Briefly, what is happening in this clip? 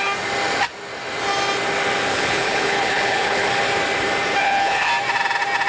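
Bosch GOF 1250 CE router running at speed in a box-joint jig, its bit cutting finger joints in a wooden board: a steady high whine.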